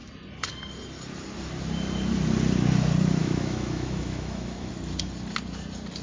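A passing motor vehicle: a low engine rumble and road hiss swell to a peak a few seconds in and then ease off. A few sharp small clicks are heard, once near the start and twice later on, as the angle grinder's switch is handled and fitted back into the housing.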